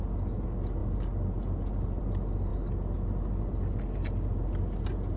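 Steady low rumble inside a car with the engine idling, with a few faint soft clicks.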